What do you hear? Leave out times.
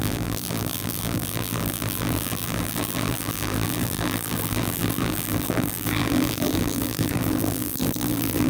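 Scissors snipping through thin cardboard in a series of separate, irregular crisp cuts, with the cardboard rustling as it is handled between them.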